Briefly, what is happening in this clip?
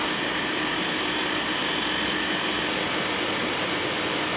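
Steady drone of an engine running at a constant speed, with an even low hum.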